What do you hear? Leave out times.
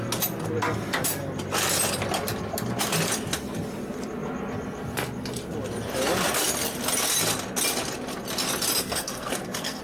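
Irregular metallic clinks and knocks of hand tools and loose engine parts being handled while the top end of a 1964 Harley-Davidson Sportster ironhead engine is stripped.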